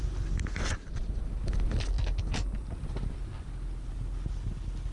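Ford Super Duty's 6.4 L Power Stroke V8 diesel running in the cab as a steady low rumble while the truck crawls along a rutted mud trail. A few sharp knocks and clatters come through, about a second in and twice more a second or so later.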